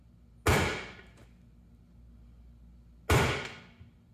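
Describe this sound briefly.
Hammer blows on a steel bearing driver, seating a new bearing into a Toyota Land Cruiser transfer case housing. Each sharp metallic strike rings out briefly.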